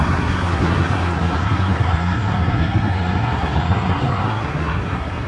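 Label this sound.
engine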